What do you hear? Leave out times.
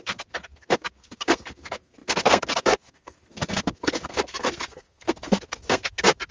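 Small trowel scraping tile adhesive off a hand board and spreading it across a ceiling, in quick irregular scraping strokes with short pauses.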